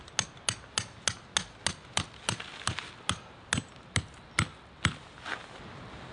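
A tent peg being hammered into gravel ground with a small hammer: about fifteen sharp strikes at roughly three a second, slowing slightly toward the end, then one lighter tap.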